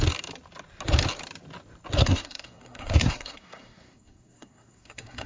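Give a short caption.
Dirt bike being kick-started over and over without the engine catching.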